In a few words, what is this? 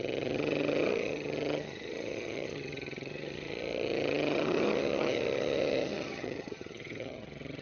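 motorcycle engine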